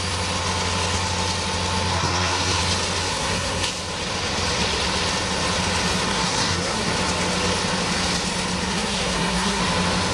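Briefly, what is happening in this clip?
Freight diesel locomotives, led by an EMD SD60 with a GE C44-9W behind it, working as they approach.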